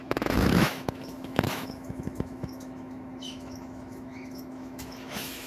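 Newborn corgi puppies making tiny, faint, high squeaks while nursing. A louder burst of rustling and clicking comes about half a second in.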